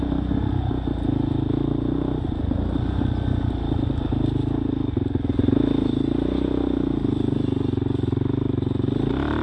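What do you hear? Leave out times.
Dirt bike engine running as the bike is ridden along a rough grassy trail.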